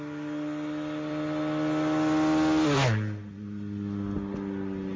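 Motorcycle engine passing by at speed: it grows louder, then about three seconds in its pitch falls sharply as it goes past, and it carries on at a lower steady pitch.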